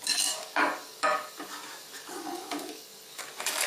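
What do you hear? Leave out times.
Knives being set down and shuffled on a stone countertop: irregular clacks and clinks of metal blades and wooden and plastic handles against the stone, about a dozen.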